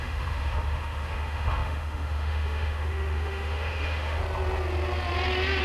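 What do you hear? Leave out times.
Potensic Atom SE quadcopter in flight.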